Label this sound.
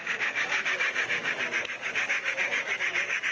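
model train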